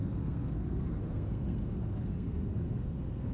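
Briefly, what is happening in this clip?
Loud, steady rumble and roar of a Boeing 737's jet engines and airflow, heard inside the passenger cabin.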